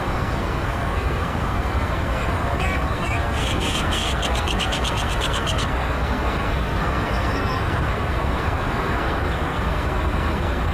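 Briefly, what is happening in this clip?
Steady low rumble of distant traffic across open fields.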